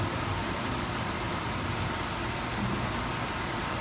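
Steady low rumble and hiss of background room noise.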